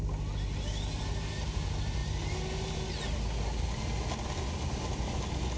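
A car driving slowly, its engine and tyres making a loud, steady low rumble with road noise, heard from the car's open rear while it tows a small electric toy jeep on a rope.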